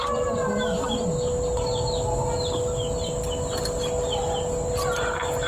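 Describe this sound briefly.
Chickens clucking and calling, with a steady stream of high, quick chirps and a constant high-pitched hiss behind them; a few sharp knocks cut through.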